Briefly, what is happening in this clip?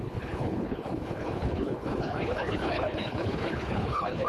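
Wind buffeting the microphone at an open bus window, over the steady rumble of the moving bus and its road noise, with passengers' voices faintly underneath.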